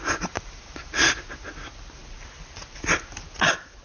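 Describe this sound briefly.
A young man sobbing.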